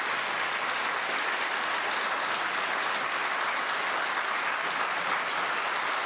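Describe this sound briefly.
Seated audience applauding steadily, dense clapping after a speech ends.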